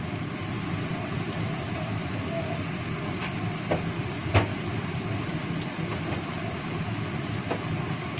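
Sliced shallots and garlic sizzling in hot oil in a wok, a steady crackling hiss with a few sharp pops, the loudest about four seconds in. The aromatics are close to turning fragrant.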